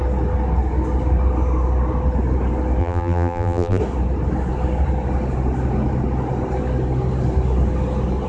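JR East E233-2000 series electric commuter train running at speed, heard from inside the passenger car. A steady low rumble of wheels on rail carries a steady electrical hum from the drive.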